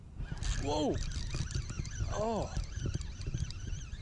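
Wind and handling noise on the microphone while a hooked fish is fought on a spinning reel, with scattered sharp clicks. There are two short exclamations that rise and fall in pitch, about a second in and again near the middle.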